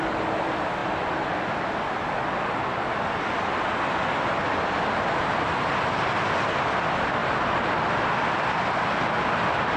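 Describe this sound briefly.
Airbus A321 jet engines: the steady roar of an airliner climbing out after takeoff.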